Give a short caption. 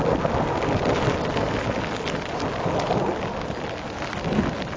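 Steady rain falling.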